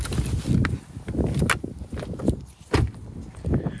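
A person climbing out of a parked car and walking off: irregular low thumps, shuffling and footsteps, with a few sharp clicks.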